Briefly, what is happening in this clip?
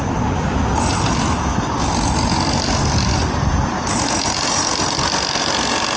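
Traffic on a busy city street: a fairly steady wash of passing vehicles.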